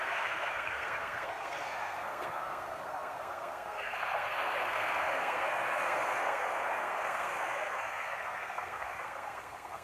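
Steady rushing noise with no distinct tone. It comes in at once, swells louder about three and a half seconds in and eases off near the end.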